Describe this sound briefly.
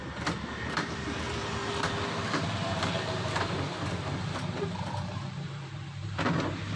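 Ratchet wrench working a car radiator's mounting bolt.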